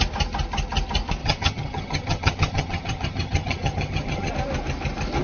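Eicher 241 tractor's diesel engine chugging under load with a fast, even thump about seven times a second, as it tries to pull its stuck, loaded trolley.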